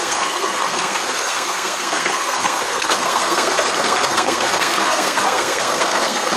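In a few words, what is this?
stream; chopping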